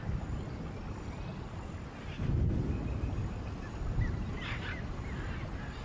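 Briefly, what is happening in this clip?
Birds calling: scattered short chirps and gliding whistles.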